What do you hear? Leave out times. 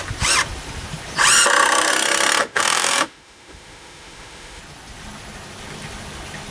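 Cordless driver driving screws into a wooden frame, its motor running in short stop-start spurts.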